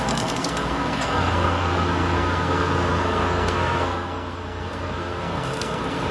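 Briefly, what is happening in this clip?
Metal knocks and clanks over a low hum.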